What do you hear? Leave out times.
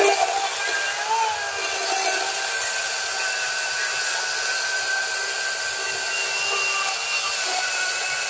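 Chainsaw cutting through a log, each stretch starting louder before settling into a steady run.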